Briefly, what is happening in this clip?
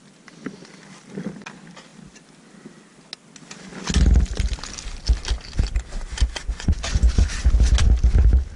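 Ice axe picks and crampon points striking and scraping ice and rock, with climbing hardware clinking.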